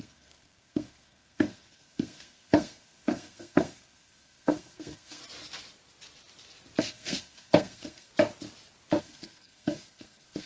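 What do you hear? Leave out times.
Hands handling paper templates on wooden boards: scattered light taps and knocks, with brief rustles of paper and a glue stick rubbed over the paper.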